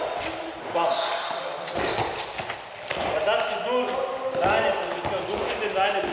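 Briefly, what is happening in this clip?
A handball bouncing and thudding several times on a wooden sports-hall floor, echoing in the large hall, with voices talking over it.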